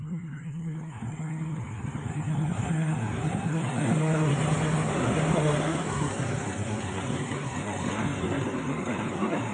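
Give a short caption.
Argo Parahyangan diesel-hauled passenger train passing close by.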